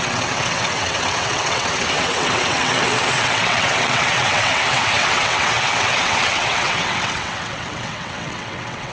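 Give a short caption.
Model freight train rolling past on the layout, pulled by GP38-2 and GP35 diesel models.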